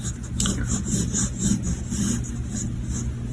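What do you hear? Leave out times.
Pencil faintly scratching on paper in a series of short, light sketching strokes.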